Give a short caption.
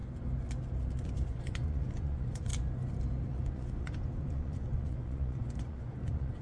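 A dog crunching a hard treat, sharp crunches coming at irregular intervals, over a steady low machinery hum aboard a ship.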